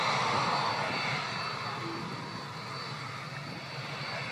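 Cessna 500 Citation I twin-jet taxiing, its two Pratt & Whitney Canada JT15D turbofans running at low power: a steady jet rush with a thin high whine.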